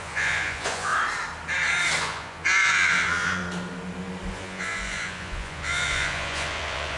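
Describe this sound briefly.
Rooks at a rookery cawing.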